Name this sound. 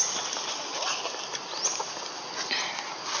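animal call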